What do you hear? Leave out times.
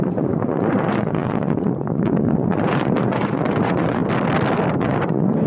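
Loud, uneven wind buffeting the microphone, a rough rushing noise.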